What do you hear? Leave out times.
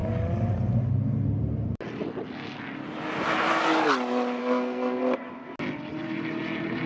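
Race car engines running in pit lane, their low note rising and falling with the throttle as the cars pull away.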